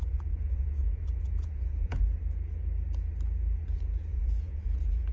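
Ink blending tool dabbed and rubbed along the edges of paper strips: a scatter of small light clicks and taps, with one louder knock a little over one and a half seconds in, over a steady low hum.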